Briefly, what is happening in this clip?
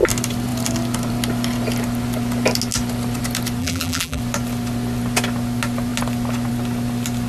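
Light, scattered clicks and taps of a small jeweler's screwdriver working the screws in a laptop's plastic bottom panel, over a steady low hum.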